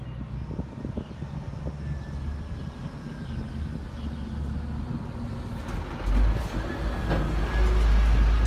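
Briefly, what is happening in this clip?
A flatbed crane truck driving past close by.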